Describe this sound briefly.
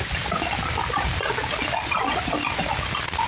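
Steady rain falling on a canal and wet vegetation, with many short, overlapping animal calls throughout and a steady high hiss.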